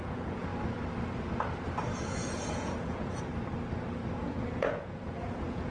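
A kitchen knife blade scraping shreds of grated cheese across a wooden cutting board, with a few light knocks and one sharp clack about four and a half seconds in.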